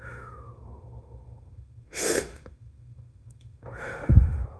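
A man's hard, sharp breaths through mouth and nose, three in a row, from the burn of eating superhot chili peppers; the last comes with a low thump.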